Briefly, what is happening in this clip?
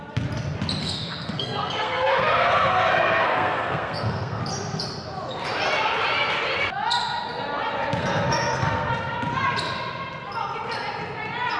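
Live gym sound of a girls' basketball game: a basketball bouncing on the hardwood floor, with indistinct shouting voices from players and coaches echoing in a large gym.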